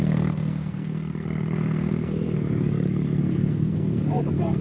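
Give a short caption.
Many dirt bikes running together on a start line.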